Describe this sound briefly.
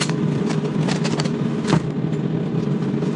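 MIG welding: the wire-feed welder's arc runs as a steady buzz, with sharp pops scattered through it.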